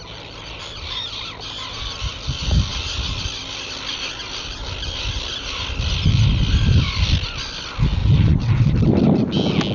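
Common tern colony calling: many harsh, overlapping calls throughout. Bursts of low rumble on the microphone come about six seconds in and again near the end.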